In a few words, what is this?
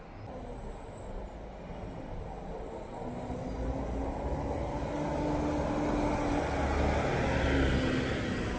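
bus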